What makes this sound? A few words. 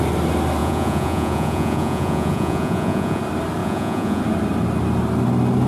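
dump truck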